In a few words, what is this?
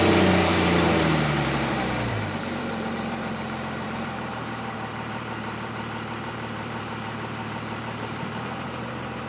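diesel engine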